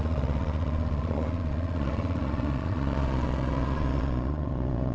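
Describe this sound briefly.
Scattered small clicks and knocks.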